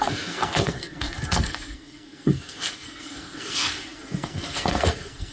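Intermittent rustling with a handful of sharper taps and knocks, irregularly spaced: old papers, photos and small objects being handled and shifted around a cluttered room.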